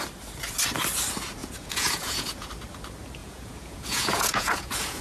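Glossy photo book pages being handled and turned: soft paper swishes about one and two seconds in, then a louder rustle with a crisp page flap about four and a half seconds in.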